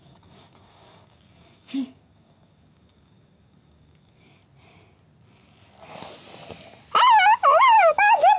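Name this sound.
child voice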